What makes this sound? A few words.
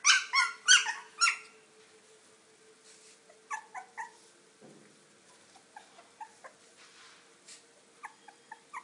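puppy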